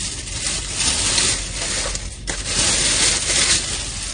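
Food packaging crinkling and rustling as it is handled, uneven, with short pauses about halfway and near the end.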